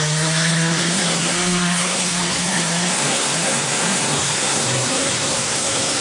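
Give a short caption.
Turbocharged diesel engine of a John Deere hot farm stock pulling tractor running flat out under heavy load as it drags the weight sled, with a high turbo whistle over the engine note.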